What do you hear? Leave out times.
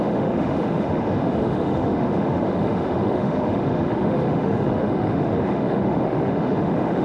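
Steady cabin noise of an Embraer 170 climbing out: the roar of its wing-mounted GE CF34 turbofans and rushing air, heard from inside the cabin at the window seat over the wing. The level is even throughout, with faint steady whining tones above the roar.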